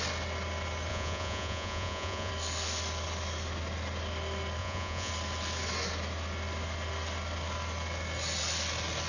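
Pulp moulding egg tray forming machine running with a steady low hum, broken by three short hisses of air about every three seconds as the forming cycle repeats.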